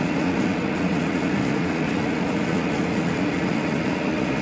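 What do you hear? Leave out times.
Pipe-bending machine running steadily while it bends a stainless steel tube.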